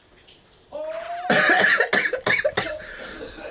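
A man's voice in loud, choppy bursts, starting a little under one and a half seconds in.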